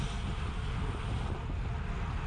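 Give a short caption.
Steady wind noise buffeting the microphone, as from a camera moving at speed with a bicycle in a criterium race.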